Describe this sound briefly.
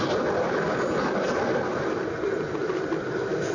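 Commercial wok-station gas burner running with oil sizzling and spattering in a carbon-steel wok, over a steady loud rush; scattered sharp metal clinks of a ladle and bowl against the wok.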